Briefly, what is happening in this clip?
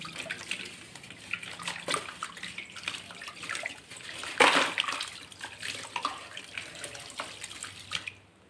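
Hands crushing soaked chunks of dried dirt over a plastic basin of muddy water: a run of wet crunching and crumbling, with crumbs and drips falling into the water. The crunches come in clusters.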